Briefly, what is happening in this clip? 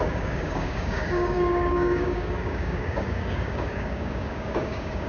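Sri Lanka Railways Class M2 (EMD G12) diesel locomotive, with its GM 567C two-stroke V12, hauling a mixed train past.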